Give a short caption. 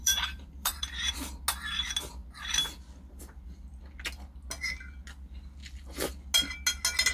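A metal spoon clinking and scraping against porcelain bowls in many short, irregular taps, with chewing in between. A steady low hum sits underneath.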